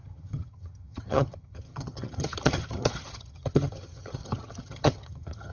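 Cardboard trading-card boxes being handled and opened by hand: a string of sharp taps and knocks with cardboard rustling and tearing in between.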